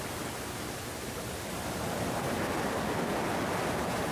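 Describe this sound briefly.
Steady hiss of a VHS security-camera recording.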